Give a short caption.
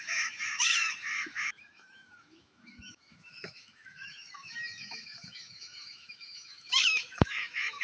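Wild birds calling at dawn in a forest, with several calls overlapping and long runs of rapid, evenly repeated notes.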